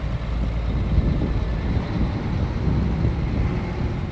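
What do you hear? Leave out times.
Scania G420 tractor unit's six-cylinder diesel engine running steadily.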